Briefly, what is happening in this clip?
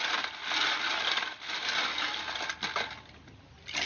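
Sea snail shells being rubbed and swished by hand in a steel basin of water, clattering against each other and the basin while the water sloshes, in several long stretches with pauses and sharp clicks between them.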